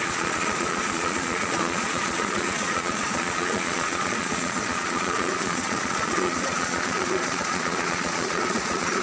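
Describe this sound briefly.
Plastic-recycling machinery, a shredder and chain-driven spiked-drum cleaner, running steadily as it works shredded plastic sacking. The noise holds at a constant level, with a steady tone over the mechanical din.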